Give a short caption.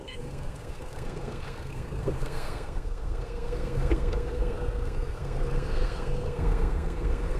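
Outboard motor running steadily at trolling speed, a low hum under wind and water noise.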